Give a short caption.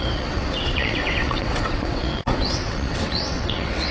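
Machete working thin bamboo strips: the blade scrapes along and splits the strips, with scattered sharp clicks and taps of steel on bamboo. Birds chirp in quick repeated runs in the background over a steady high-pitched drone.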